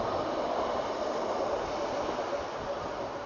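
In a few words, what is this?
streetcar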